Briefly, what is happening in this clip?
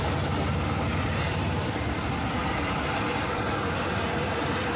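Geothermal steam vent in a crusted hot-spring crater hissing and rushing steadily.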